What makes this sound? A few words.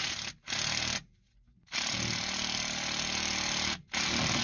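power tool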